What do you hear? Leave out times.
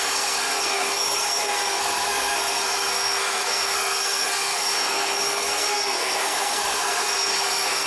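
Electric drain snake's motor running steadily with a constant whine while its cable turns inside the kitchen sink drain line.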